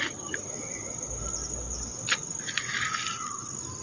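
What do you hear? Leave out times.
Steady, high-pitched insect chorus with short wavering calls over it.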